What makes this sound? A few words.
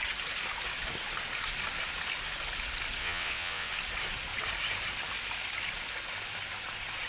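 running water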